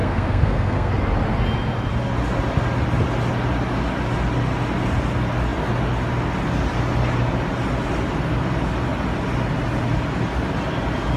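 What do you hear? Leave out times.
Steady background rumble and hiss of distant road traffic, with no distinct events.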